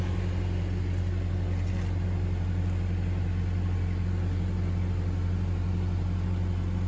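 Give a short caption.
Engine-driven Lincoln welder running steadily.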